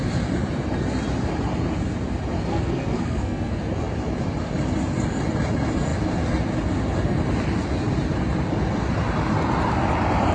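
Freight train flatcars rolling past on the rails, a steady rumble of wheels on track that grows a little louder and brighter near the end.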